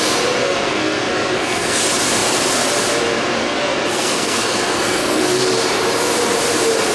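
Steady background noise with a faint wavering hum and no distinct event.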